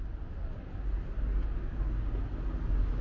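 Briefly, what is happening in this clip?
Busy street traffic.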